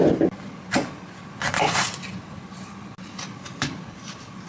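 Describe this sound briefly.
Kitchen knife cutting a bitter melon on a wooden chopping board.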